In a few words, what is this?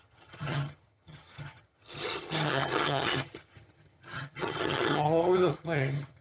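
slurping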